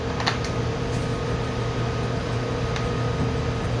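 Steady hum of commercial kitchen ventilation, with a couple of light clicks as a cornmeal canister is handled.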